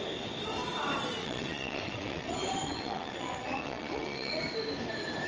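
An express train's passenger coaches rolling past along a platform: a steady, loud rumble of wheels on rail, with short squeals from the wheels scattered throughout.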